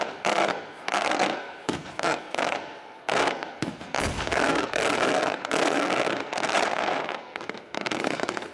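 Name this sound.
fireworks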